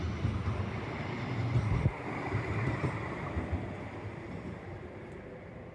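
CAF Urbos 100 tram passing close by, its wheels rumbling on the rails with a few sharp knocks about one and a half seconds in. The noise is loudest one and a half to two and a half seconds in, then fades as the tram moves away.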